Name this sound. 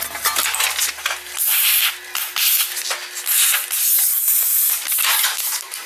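metal cutting tool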